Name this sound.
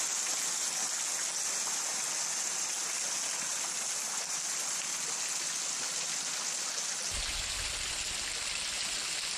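stream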